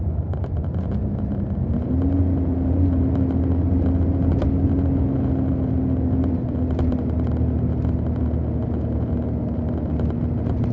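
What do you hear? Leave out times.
Interior sound of an MCI D4000 coach bus under way, its Detroit Diesel Series 60 inline-six diesel running steadily from the rear.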